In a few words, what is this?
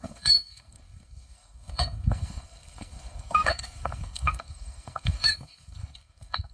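hammer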